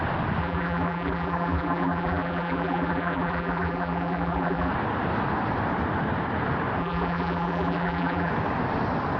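Steady road traffic noise, an even wash with no distinct tones.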